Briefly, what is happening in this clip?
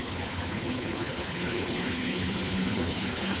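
Regional electric multiple unit running past on the rails, with wheel and rolling noise and a low traction-motor hum.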